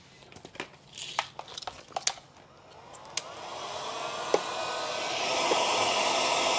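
A few light clicks and knocks of tools being handled, then an electric heat gun switched on about two and a half seconds in: its fan spins up with a rising whine and settles into a steady blowing rush. It is heating the trailer's steel to lessen the risk of it fracturing when it is tapped straight.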